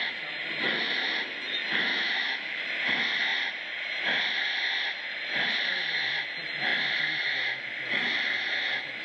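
Lionel O gauge Southern Pacific GS-4 #4449 model steam locomotive's sound system giving rhythmic hissing steam chuffs, about one a second, as the engine runs.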